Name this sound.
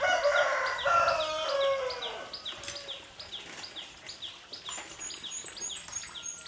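rooster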